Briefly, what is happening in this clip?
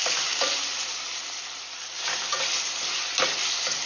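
Chicken pieces with onion and turmeric sizzling as they fry in a stainless-steel pot, browning with the spices, while a metal spoon stirs them, scraping and clicking against the pot.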